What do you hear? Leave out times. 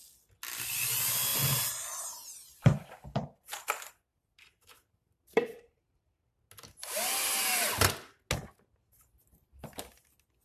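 Electric drills running in short bursts while a cabinet is assembled: a corded drill boring pilot holes and a Bosch cordless drill-driver driving screws into white MDF panels.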